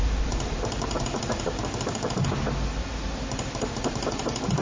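Computer keyboard keys tapped in quick runs of several clicks a second, with short pauses between the runs.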